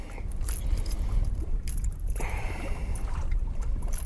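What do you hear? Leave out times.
Steady low rumble of a fishing boat on the water, with scattered sharp clicks and rattles as pliers work a crankbait's hooks free from a crappie's mouth.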